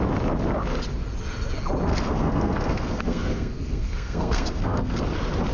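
Mountain bike riding fast down a dirt trail: a steady rush of wind on the microphone and tyre noise, with frequent sharp knocks and rattles from the bike over bumps.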